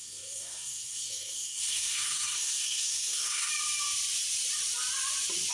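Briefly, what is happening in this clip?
Compressed air hissing steadily as it is blown into a handheld pressure pump's intake to pressurise a boost gauge toward 10 psi.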